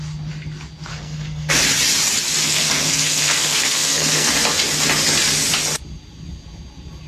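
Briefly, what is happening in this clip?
Hands working thick soap lather, a soft crackling squish.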